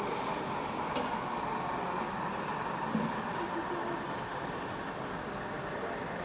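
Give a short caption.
Steady murmur of a crowded exhibition hall, with indistinct voices.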